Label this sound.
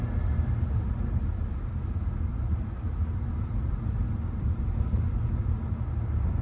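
car engine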